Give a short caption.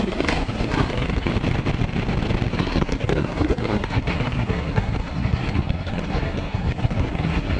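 A Kawasaki Z900 motorcycle on the move, with heavy wind rushing over the microphone and the bike's inline-four engine running steadily underneath.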